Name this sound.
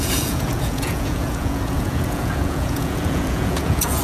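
spatula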